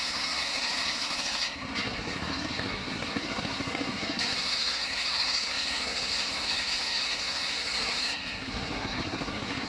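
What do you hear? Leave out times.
Homemade engine-driven table circular saw running and ripping acacia timber. The sound shifts abruptly several times, alternating between deeper stretches dominated by the engine and brighter, higher stretches.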